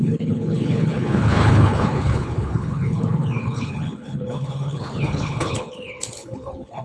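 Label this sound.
vehicle engine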